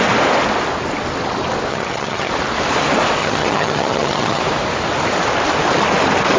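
Choppy sea water sloshing and splashing against a camera held at the surface, with a few louder surges as small waves wash over it.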